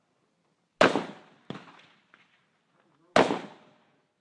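Three rifle shots from an AR-style semi-automatic rifle, the first about a second in, the next two a little over two seconds and then about a second apart, each followed by a short echoing tail. A fainter crack comes soon after the first shot.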